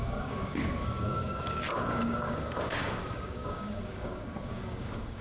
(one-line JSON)
{"description": "Meetfactory, and art residency place in Prague, recorded during the performance of Handa Gote troupe.", "latitude": "50.06", "longitude": "14.41", "altitude": "197", "timezone": "Europe/Berlin"}